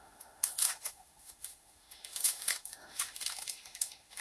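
Crinkling and light, irregular clicks of a Pokémon trading-card booster pack's foil wrapper and cards being handled, getting busier near the end.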